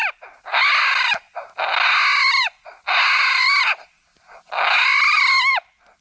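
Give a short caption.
Raccoon brawl call.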